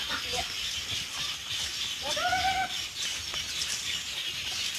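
A dog whines once, a single rising-then-falling call about two seconds in.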